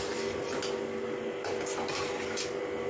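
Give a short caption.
A steel spoon stirring milk in a stainless steel pot, scraping and clinking against the metal now and then.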